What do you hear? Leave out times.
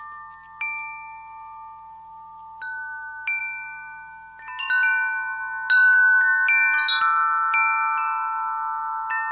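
Wind chime ringing: irregular strikes of several tuned tones that ring on and overlap.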